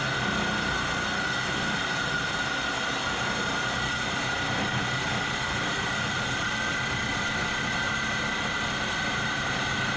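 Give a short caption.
Evolution S210CCS metal-cutting circular saw running under load as its blade cuts through half-inch steel plate: a loud, steady cutting noise with a high whine.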